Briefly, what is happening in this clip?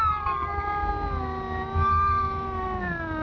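Cats yowling at each other in a territorial standoff over feeding ground.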